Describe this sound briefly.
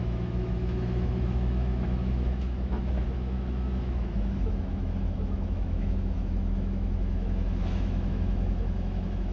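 Dennis Dart SLF single-deck bus engine running under way, heard from inside the passenger saloon near the back: a steady low rumble whose note shifts up and down in pitch several times as the bus pulls away and changes speed.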